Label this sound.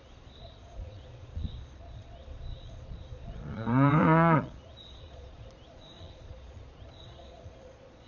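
cow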